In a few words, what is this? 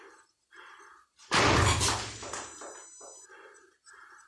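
makiwara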